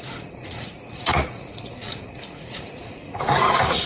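Wooden spatula stirring fried bitter gourd and onions in a nonstick frying pan: a sharp knock against the pan about a second in, and a longer scrape near the end.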